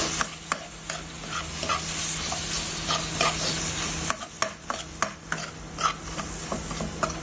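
Tomato-onion masala with chili, turmeric and coriander powders sizzling in a frying pan while a spoon stirs it, scraping the pan in many short irregular strokes. The spice powders are being fried into the base.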